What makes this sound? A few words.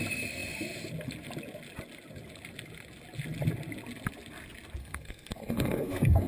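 scuba bubbles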